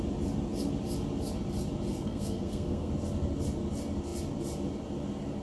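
Gillette New Short Comb safety razor with a Gillette Nacet blade scraping stubble off a lathered neck in short, light strokes, about three a second, stopping near the end.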